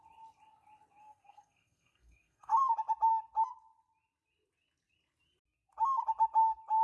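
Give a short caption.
Crossbred zebra dove (perkutut) cooing.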